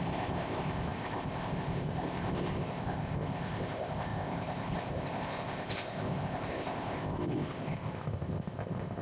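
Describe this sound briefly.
Passenger train running at speed, heard from inside the coach by an open door or window: a steady rumble of wheels on rails mixed with rushing air.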